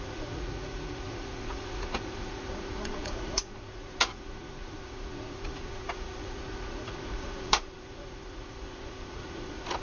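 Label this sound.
hand tools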